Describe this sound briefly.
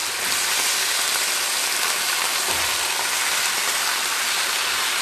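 Raw chicken pieces sizzling as they fry in a pot of sautéed garlic and onion, a steady hiss.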